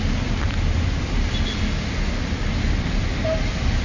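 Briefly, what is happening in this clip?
Steady road traffic on wet pavement.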